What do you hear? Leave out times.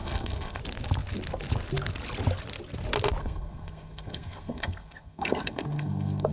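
Water splashing and trickling.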